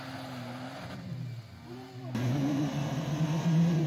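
Toyota FJ Cruiser's 4.0-litre V6 revving under load as its wheels spin in deep snow, the truck stuck. The engine note sags about one and a half seconds in, then cuts abruptly to louder, higher, wavering revving.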